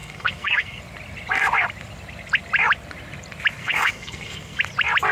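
Common quail calling: short clusters of two or three sharp, quick notes repeated about once a second, with a few rougher, raspier calls among them.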